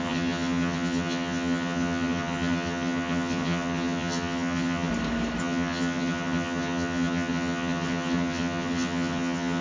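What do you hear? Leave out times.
CNC lathe turning a large metal ring under flood coolant: a steady machine hum with a few constant higher tones, over the hiss and splash of coolant spray.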